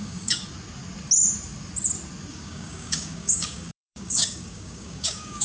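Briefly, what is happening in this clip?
Young long-tailed macaques calling.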